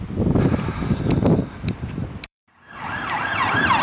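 Rumbling road-traffic noise, then a short dropout and an emergency vehicle's siren starting up, its wail sweeping quickly up and down several times a second.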